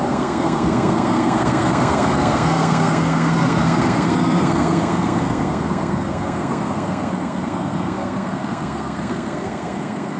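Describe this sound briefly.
Fire engines and other emergency vehicles pulling away and driving past, their diesel engines running.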